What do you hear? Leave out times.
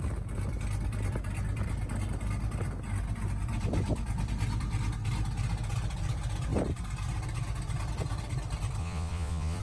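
Cammed Chevrolet Silverado's LS V8 with a Brian Tooley stage 3 camshaft idling steadily through open exhaust cutouts, with no catalytic converters, giving a loud, deep rumble.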